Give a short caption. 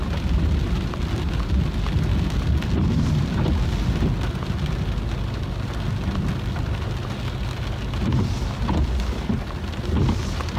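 Rain drumming on a car's roof and windshield, heard from inside the cabin over a steady low rumble of the car on the wet road, with a few irregular louder thuds.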